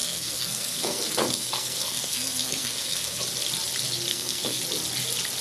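Pieces of rui fish frying in hot oil in a pan, a steady sizzling hiss with fine crackles.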